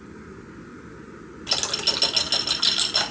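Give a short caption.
Soy sauce poured into a glass bowl with a soft hiss.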